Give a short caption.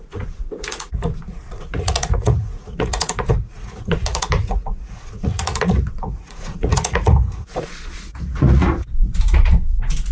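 Wood being struck in a small wooden room.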